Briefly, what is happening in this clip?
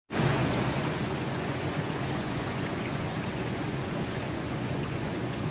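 Steady rushing of a shallow, fast-flowing woodland stream over stones.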